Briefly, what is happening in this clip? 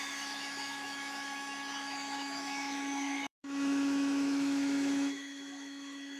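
Industrial vacuum running as its hose sucks dust and debris from between the rebar of a floor bay: a steady hum with a held tone.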